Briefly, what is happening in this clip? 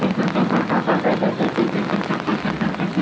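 BR Standard Class 4MT steam locomotive working its train with a rapid, even exhaust beat, heard through steady rain.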